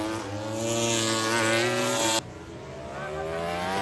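MotoGP racing motorcycle engines at high revs, each accelerating with a steadily rising pitch. The sound cuts abruptly about two and a half seconds in to a second bike accelerating. A short beep-like tone sounds at the very start.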